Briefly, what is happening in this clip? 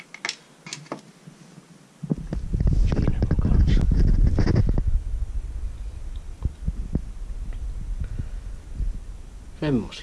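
Close handling noise on the camera microphone: a few light clicks.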